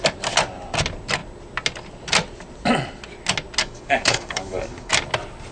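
A string of sharp plastic clicks and clacks as cassettes are handled in a Panasonic RX-FM14 boombox's tape deck: a tape lifted out and another slotted in, then the cassette door snapped shut.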